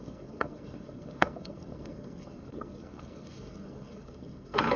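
Tomato sauce simmering in a pot, with two sharp spoon clicks as sardine meatballs are spooned in, then a louder clatter near the end.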